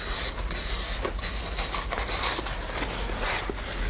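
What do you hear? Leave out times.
Paper towel rubbing around a clear tube, wiping off excess thin super glue: faint rustling and scuffing.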